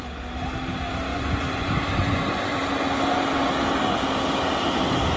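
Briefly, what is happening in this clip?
Mitsubishi L200 Triton pickup's engine working under load while driving off-road.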